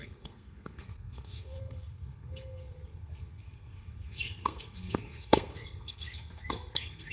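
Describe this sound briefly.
Tennis balls struck by rackets and bouncing on an outdoor hard court during a rally.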